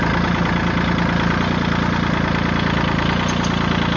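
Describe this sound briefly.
Kubota L2501 tractor's three-cylinder diesel engine running steadily while the tractor carries a load of brush in its raised front-loader bucket.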